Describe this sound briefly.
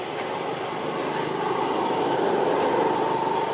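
A motor vehicle passing.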